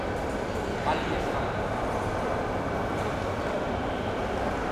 catania airport - gate, checkin
catania airport, gates, ambiance
Catania CT, Italy, 27 October, ~16:00